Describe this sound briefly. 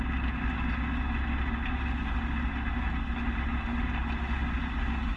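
Engine of a small ride-on off-road vehicle running steadily at an even speed as it drives along grassy field tracks, picked up by a camera mounted on the vehicle.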